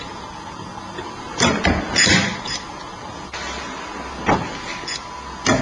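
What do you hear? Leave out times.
Sliding microtome's knife carriage pushed back and forth along its metal slide.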